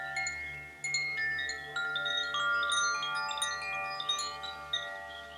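Hand-held tubular wind chime being shaken: many bright notes at several pitches, struck every half second to a second, ringing on and overlapping, then fading away near the end.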